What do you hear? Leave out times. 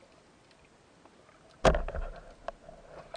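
Underwater recording: faint scattered clicks.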